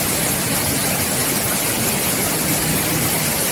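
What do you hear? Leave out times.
Stream water rushing, a steady even hiss that does not change.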